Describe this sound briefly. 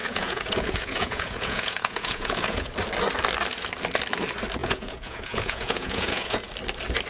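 Inflated latex twisting balloons squeaking and rubbing against each other in a dense run of short squeaks and crackles as pairs of balloon legs are twisted onto a round balloon body and pressed into position.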